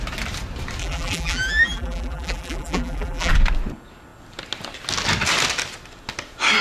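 Paper takeout bag rustling as it is handled, with a loud thump about halfway through. After that come more short bursts of rustling.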